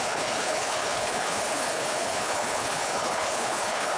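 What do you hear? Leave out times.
Vacuum cleaner running steadily: a continuous even rush of air with a faint steady whine, and a few brief clicks scattered through.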